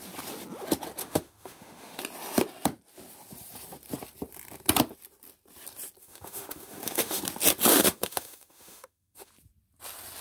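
Cardboard box being forced open by hand: irregular tearing, scraping and crinkling of packaging with sharp knocks, and a longer run of tearing and rustling about seven and a half seconds in, then a brief lull.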